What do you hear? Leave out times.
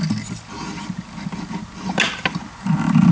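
Close-up handling noise while tying a fly at the vise: soft rustles and low bumps from fingers and materials.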